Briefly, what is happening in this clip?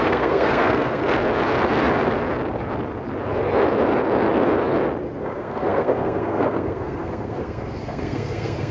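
Wind rushing over the microphone on a moving Yamaha motorcycle, with the engine's steady hum underneath.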